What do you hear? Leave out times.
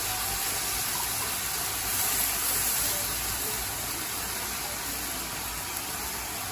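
Onions in hot oil sizzling in an aluminium kadai as handfuls of wet, freshly washed moringa leaves and flowers are dropped in, giving a steady hiss.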